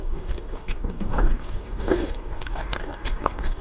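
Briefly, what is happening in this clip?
Close-miked eating of braised beef bone marrow: biting and chewing with many irregular wet clicks and crunches.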